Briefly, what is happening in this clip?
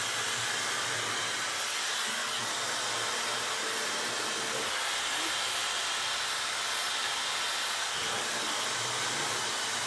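Dyson Supersonic hair dryer running steadily, blowing on hair, with a faint high-pitched whine over the rush of air.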